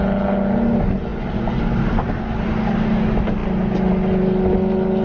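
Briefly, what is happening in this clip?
A BMW E93 M3's V8 engine running steadily at cruising speed, heard from inside the cabin over a low rumble of tyre and road noise.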